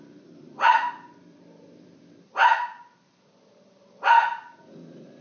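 A Bernedoodle puppy barking four times, short sharp barks about a second and a half apart.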